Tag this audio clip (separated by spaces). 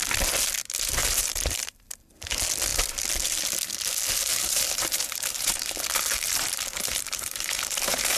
amazon bubble-mailer envelope foley handle open opening opening-package packaging perforation plastic product rip ripple rustle shake shipment shipping-material squish tap tape tearing ziplock